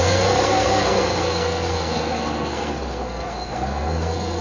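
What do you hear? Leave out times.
A vehicle engine running steadily, heard in separate cut shots. In the louder middle shot the engine note rises and falls as the vehicle drives.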